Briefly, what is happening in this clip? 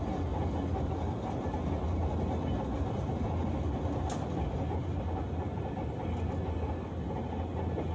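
Hiroshima Electric Railway 1900-series streetcar running.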